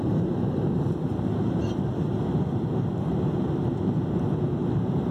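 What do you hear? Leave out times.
Steady cabin noise of a Boeing 787-8 airliner at cruise: a constant low rush of airflow and engine drone heard from a window seat.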